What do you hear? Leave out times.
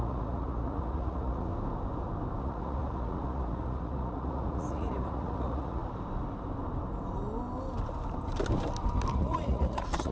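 Steady road and engine rumble inside a car cabin at highway speed.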